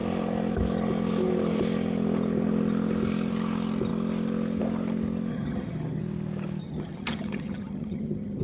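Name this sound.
engine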